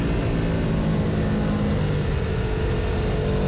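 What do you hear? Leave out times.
Aprilia Tuono's V4 engine at full-throttle track riding. Its pitch climbs under acceleration and drops off under braking several times over.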